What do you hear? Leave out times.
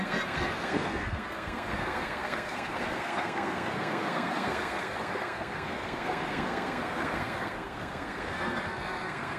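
Wind buffeting the microphone over small waves lapping on a sandy shore, a steady rushing noise.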